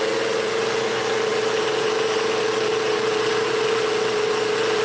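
NutriBullet blender motor running steadily at full speed, grinding dry rolled oats into oat flour, with a steady whine over the grinding noise.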